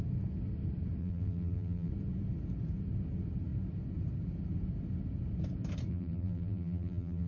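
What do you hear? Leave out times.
Steady low rumble inside an airliner cabin as the jet taxis slowly toward its gate.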